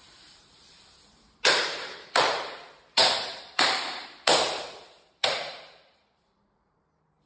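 Six sharp hand slaps on a thin marble-look wall panel, pressing it onto the column. The slaps come at uneven intervals and each rings briefly before fading.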